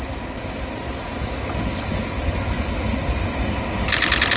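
Passenger train rumbling low and steady. Two short high beeps, one at the start and one about two seconds in. Near the end a high, rapidly pulsing sound with several tones sets in.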